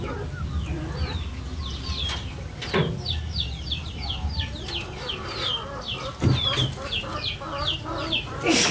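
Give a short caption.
Chicks peeping.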